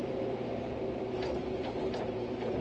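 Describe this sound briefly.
Hydraulic excavator's diesel engine running steadily under load while the machine digs, with several sharp knocks as the bucket works at rock and clay.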